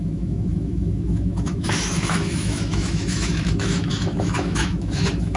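Page of a hardcover picture book being turned: soft paper rustling and sliding that starts about one and a half seconds in, with a few light taps, over a faint low hum.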